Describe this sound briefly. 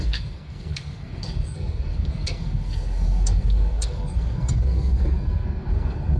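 Minibus engine and road noise heard from inside the cabin while driving slowly.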